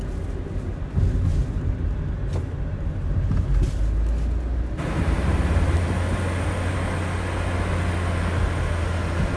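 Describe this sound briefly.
Car driving up a paved mountain road, heard from inside the cabin: a steady low rumble of engine and tyres.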